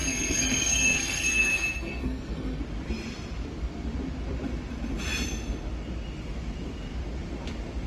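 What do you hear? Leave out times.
A train running on the rails with a steady low rumble.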